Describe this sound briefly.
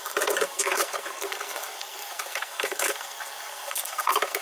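Scattered metallic clicks, knocks and rustling from handling steel parallel clamps and paper on a wooden workbench.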